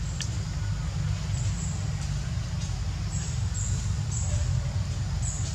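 Baby macaque giving faint short squeaks, over a steady low rumble of wind on the microphone.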